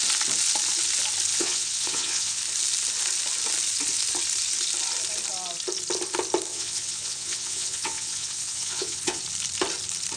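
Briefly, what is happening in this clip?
Garlic, green onion and ginger sizzling in hot oil in a stainless steel stockpot, stirred with a metal ladle that clicks and scrapes against the pot. Late on, pork bones go in with a thud and the sizzling grows louder.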